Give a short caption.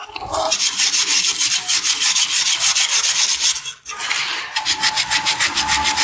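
Green abrasive scouring pad scrubbing wet, rusty steel parts of an old tire inflator, scraping rust off in quick back-and-forth strokes.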